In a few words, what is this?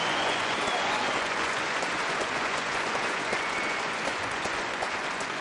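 applause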